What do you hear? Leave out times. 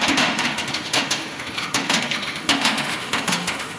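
Peanuts clattering against the stainless-steel trays of an EKO 175 electric nut roaster as they tumble and drop into the discharge tray.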